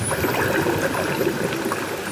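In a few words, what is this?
scuba breathing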